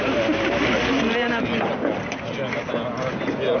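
Indistinct talk from several people in a group, with a few short clicks in the middle.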